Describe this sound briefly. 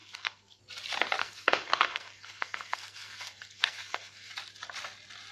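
Thin clear plastic blister packaging crinkling and crackling in irregular bursts as hands work the USB capture adapter and its RCA cables out of the tray.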